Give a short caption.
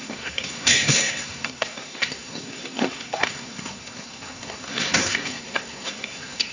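Eating utensils clinking and scraping against dishes in close-up, mixed with crunchy bites and chewing of the meal.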